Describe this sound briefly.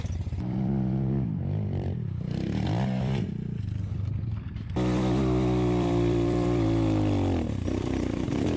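RXF 150 pit bike's engine ridden hard, the revs rising and falling with throttle and gear changes.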